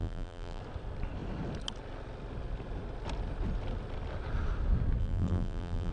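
Yamaha NMAX motor scooter riding along a rough, patched road: a steady low engine and road rumble, with a sharp click about two seconds in and a fainter one about a second later.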